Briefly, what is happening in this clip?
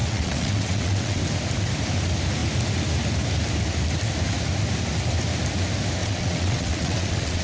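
Steady sun-shower rain, an even hiss of many drops with a constant low rumble beneath, unchanging throughout.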